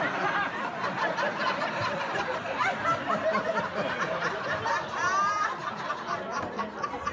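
Audience laughing together, steady throughout, with one voice rising briefly above the crowd about four and a half seconds in.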